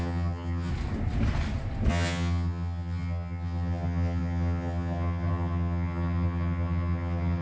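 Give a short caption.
Ride aboard a Scania K320UA articulated bus: its Scania DC09 five-cylinder diesel and ZF Ecolife automatic gearbox whine, rising and falling in pitch as the bus pulls away and slows, over heavy road rumble.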